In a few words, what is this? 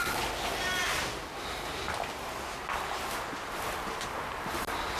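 bird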